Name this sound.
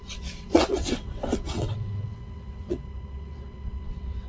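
bubble wrap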